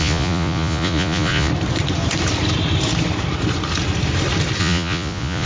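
Leafy plant stalks rustling and snapping as they are pulled up by hand, with a few sharp cracks in the first four seconds, over a steady low rumble of wind on the microphone.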